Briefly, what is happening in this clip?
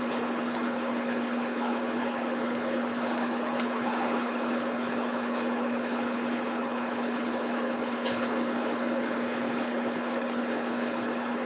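A steady, unchanging hum over a constant hiss, with a few faint isolated clicks scattered through it.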